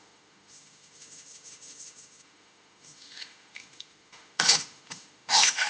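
Kitchen sounds of mixing noodle dough: a soft pouring hiss for about two seconds, then a few faint handling sounds and two louder clatters near the end.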